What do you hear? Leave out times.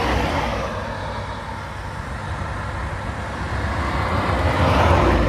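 Road traffic: four vehicles drive past one after another, each swelling up and fading away, with a low rumble between them.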